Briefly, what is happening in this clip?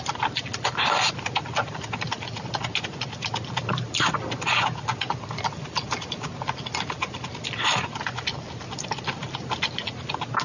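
Close eating sounds over a bowl of malatang.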